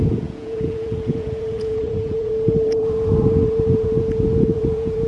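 A singing bowl holding one steady, pure ringing tone, with a second, lower tone dying away about half a second in. Wind gusts rumble on the microphone.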